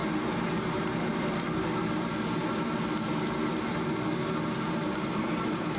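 Loud, steady roar of a high-pressure gas wok burner, running without a break.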